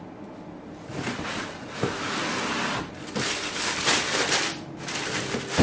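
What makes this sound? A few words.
tissue paper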